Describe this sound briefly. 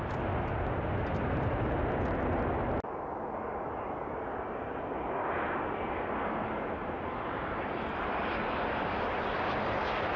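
Jet engines of a Boeing 787-9 twinjet passing.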